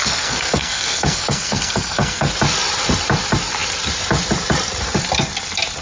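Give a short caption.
Fish frying in hot garlic oil in a pan: a steady sizzle with many sharp clicks and crackles.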